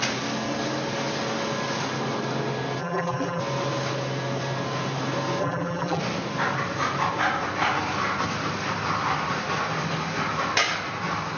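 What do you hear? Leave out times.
Terex Fuchs MHL 250E material handler at work, a steady machine drone carrying several tones.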